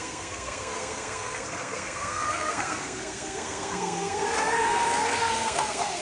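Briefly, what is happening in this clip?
Radio-controlled model speedboat's motor whining as it races across the water.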